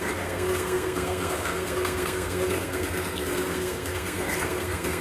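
Steady low machine hum with a constant tone above it, running unchanged throughout.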